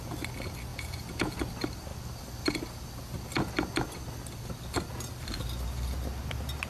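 A block of halloumi cheese being turned and pressed into dried spice flakes on a plate: scattered light taps and crackles of cheese and flakes against the plate, with a few sharper clicks about one and a half and three and a half seconds in. A low steady hum runs underneath and grows louder about five and a half seconds in.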